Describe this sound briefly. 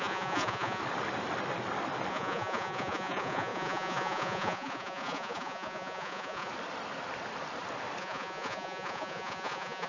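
Rocky stream rushing over rock slabs in small cascades, a steady, loud splashing rush.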